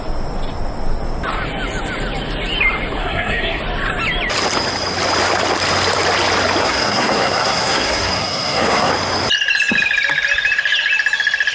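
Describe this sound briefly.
A string of wild-bird sound beds that change several times.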